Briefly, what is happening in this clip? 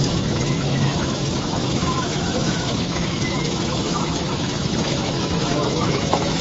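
Sauce simmering faintly in a wok on the stove, a low steady sound.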